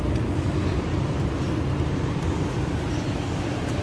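Steady low rumble of outdoor background noise from road traffic, with no distinct events.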